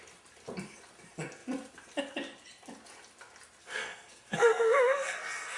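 A small spaniel howling, one loud, wavering call lasting about a second, near the end, after a few short, quieter vocal sounds.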